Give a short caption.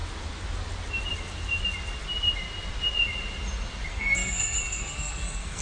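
Birds singing outdoors: long thin whistled notes.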